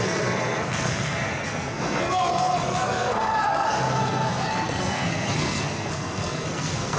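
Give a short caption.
Basketball bouncing on a wooden sports-hall floor during play, under almost constant shouting from players and onlookers, all echoing in the large hall.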